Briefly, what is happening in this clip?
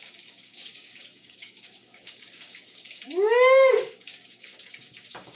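Chicken livers sizzling steadily in hot oil in a frying pan, with a few sharp clicks of metal tongs as pieces are lifted out.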